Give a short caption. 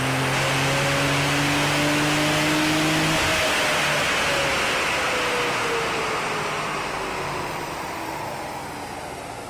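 Nissan 300ZX's twin-turbo VG30DETT V6 pulling at full throttle on a rolling-road dyno.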